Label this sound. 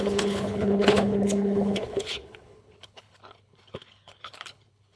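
drill press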